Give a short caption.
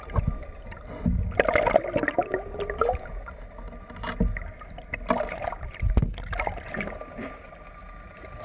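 Muffled underwater rushing and bubbling of sea water against a GoPro in its waterproof housing, with irregular knocks and bumps on the housing and a faint steady hum from the boat.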